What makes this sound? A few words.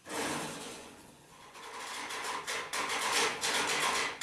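tableware percussion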